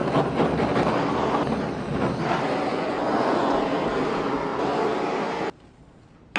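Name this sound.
blowtorch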